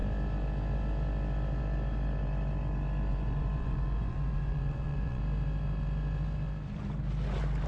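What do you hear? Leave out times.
Small dinghy outboard motor running steadily under way, with water rushing past.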